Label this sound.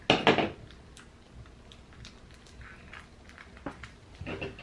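scissors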